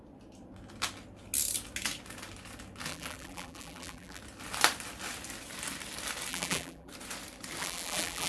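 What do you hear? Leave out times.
Plastic courier mailer bag and the curtains' clear plastic wrapping crinkling and rustling as they are handled and opened, with a couple of sharper, louder crackles.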